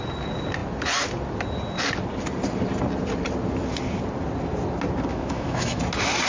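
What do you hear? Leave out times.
Cordless electric screwdriver driving the long T25 screws of an engine air-filter housing cover. A few light clicks come first.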